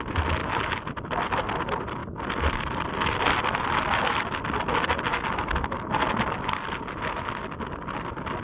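Wind gusting across an outdoor microphone: a rushing hiss that swells and eases, with low rumbles where the gusts buffet the mic.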